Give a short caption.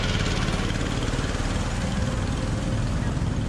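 An engine idling steadily, with a fast, even low pulse.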